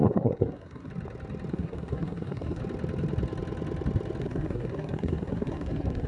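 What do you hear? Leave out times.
Tractor engine running steadily as it drives across a field.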